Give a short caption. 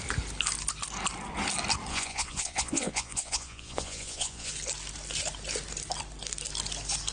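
Close-miked mouth sounds of biting, licking and chewing a giant gummy candy: wet smacks, clicks and sticky tearing, irregular throughout.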